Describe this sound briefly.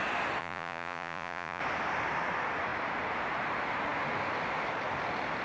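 Steady road-traffic noise from a busy multi-lane highway: a continuous wash of tyres and engines from passing cars, vans, trucks and buses, with no single vehicle standing out.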